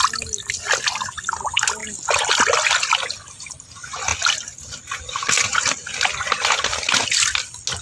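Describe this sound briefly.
Hands groping and sloshing through shallow muddy water and mud, with irregular splashes and drips.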